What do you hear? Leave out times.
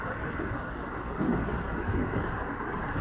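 Kintetsu 1030-series electric train running along the line, heard from inside the front car: a steady rumble of wheels on rails and running gear.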